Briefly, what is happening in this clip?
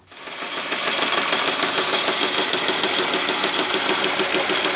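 Metal lathe boring out the inside of a pipe with a boring bar.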